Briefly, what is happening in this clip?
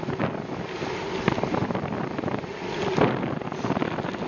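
Wind rushing over the microphone of a camera on a moving bicycle: a steady, rough noise broken by many short crackles.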